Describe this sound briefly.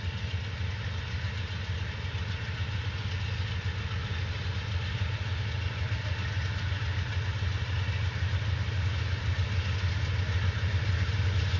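Diesel freight locomotive approaching, its engine rumble growing steadily louder.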